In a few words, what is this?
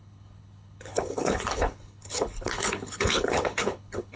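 paper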